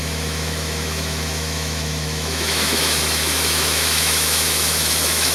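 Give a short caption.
Yanmar ViO55 mini excavator's diesel engine running steadily as the machine digs, its tone shifting a few times as the hydraulics work the boom and ditching bucket.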